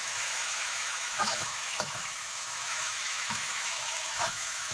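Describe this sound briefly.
Pork belly cubes sizzling as they sear in hot oil and melted sugar in a wok, with scattered clicks and scrapes from a metal utensil stirring them.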